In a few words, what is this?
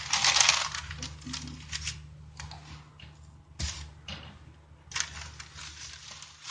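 paper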